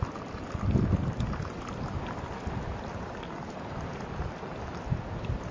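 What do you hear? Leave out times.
Drink pouring in a thin stream from a stainless steel Kalipso Artigas thermos into its metal cup, over wind rumbling on the microphone.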